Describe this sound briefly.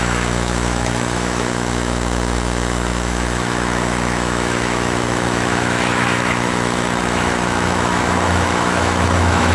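A steady low hum made of several held tones, like a motor running.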